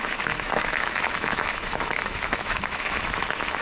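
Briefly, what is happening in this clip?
Bicycle tyres rolling over the loose gravel of a rail grade: a steady, dense crackle of gravel under the wheels.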